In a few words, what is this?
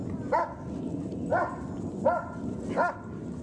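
dog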